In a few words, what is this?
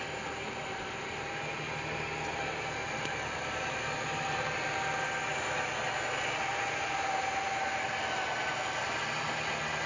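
winch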